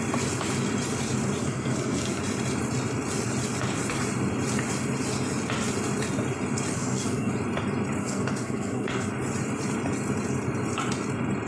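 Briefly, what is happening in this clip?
Chopped aromatics frying in oil in a nonstick frying pan, with a steady low hum and sizzle underneath. A wooden spatula stirs them and knocks sharply against the pan now and then.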